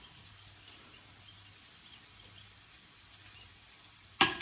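Low kitchen room noise with a faint hum, then a little over four seconds in a metal spoon clinks sharply against a ceramic plate two or three times in quick succession.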